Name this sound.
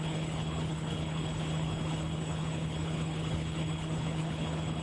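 RC plane motor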